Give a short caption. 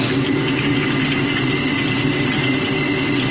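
Hot cooking oil bubbling in a wok under a steady hum, while a wire-mesh strainer is drawn through it.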